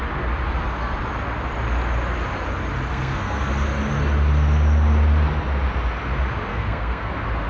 Central Area, Cluj-Napoca, Rumänien - Cluj, street crossing
At a street crossing of one of the central city main roads of Cluj. The sounds of traffic and people passing by. At the end in the distance the church bells of the nearby catholic church.
international city scapes - topographic field recordings and social ambiences